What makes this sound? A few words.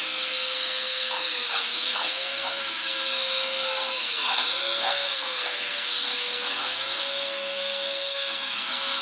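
toy helicopter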